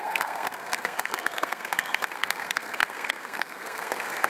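Audience applauding, a dense patter of many hands clapping, with some single claps standing out sharply.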